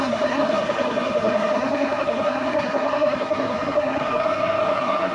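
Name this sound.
metal lathe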